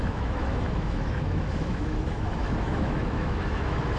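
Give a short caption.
Steady city street traffic noise with wind rumble, heard from a scooter riding in traffic.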